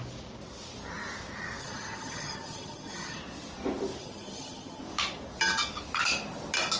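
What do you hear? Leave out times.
Dishes and cutlery clinking.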